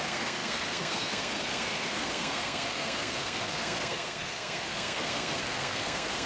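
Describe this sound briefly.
Heavy hailstorm: hailstones and rain pelting the paving, walls and foliage in a dense, steady hiss.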